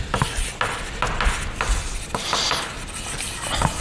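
Chalk writing on a chalkboard: irregular sharp taps and scratches as the chalk strikes and drags across the board.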